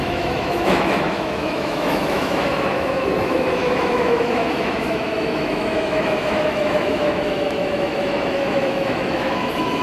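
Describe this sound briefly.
R142A subway train running into the station and slowing along the platform: a loud, steady rumble of wheels on rail.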